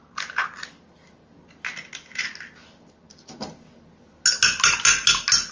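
A few light taps and clicks as the eggshell is pulled apart over the plate, then, about four and a half seconds in, a fork beating two raw eggs in a ceramic plate: fast clinking strokes of the fork against the plate, about six a second.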